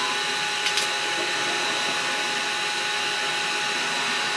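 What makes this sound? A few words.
background noise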